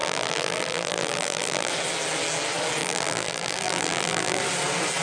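A pack of standard two-stroke underbone racing motorcycles at high revs, several engines buzzing at once with overlapping pitches that rise and fall as the riders work the throttle through a corner.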